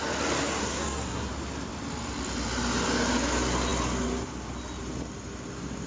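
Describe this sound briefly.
Road traffic heard from a moving vehicle on a busy road: engines running and tyres on asphalt.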